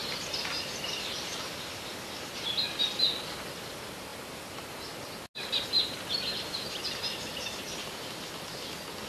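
Small birds chirping and twittering in high, short notes over a steady outdoor hiss, with louder flurries about two and a half and five and a half seconds in; the sound breaks off for an instant twice.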